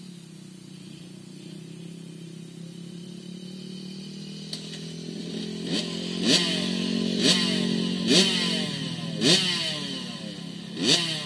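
Small kids' minicross motorcycle engine idling steadily, then from about halfway the throttle is blipped sharply about once a second, each rev rising and dropping back to idle. The bike is running again after it had stalled.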